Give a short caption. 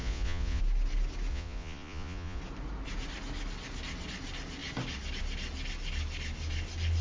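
Dual-tip felt marker rubbed back and forth across a wooden panel in runs of quick, scratchy strokes.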